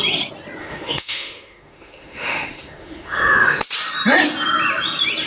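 Two sharp single pops, the first about a second in and the second about three and a half seconds in: pop-pop snap crackers, small paper twists of grit with a pinch of explosive, bursting as they are thrown onto the ground.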